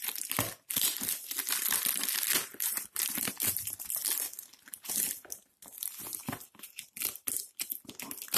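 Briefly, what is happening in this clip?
Plastic courier mailer being punctured with a pen and torn open by hand, the plastic film crinkling and ripping in irregular bursts.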